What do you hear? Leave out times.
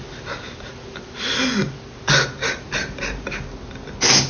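A person breathing heavily and unevenly: a string of sharp gasps and pants, a few carrying a short rising-and-falling voiced sound.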